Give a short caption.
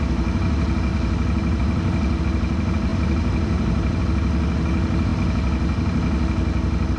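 ATV engine idling steadily at close range, with another ATV's engine faintly revving up and down a few times in the mud hole.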